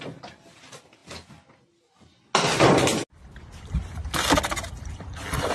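Water splashing loudly as a person plunges into a lake off a dock, near the end. Before that come a few faint knocks, then a sudden loud rush of noise.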